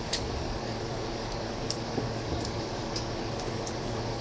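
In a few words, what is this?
spanner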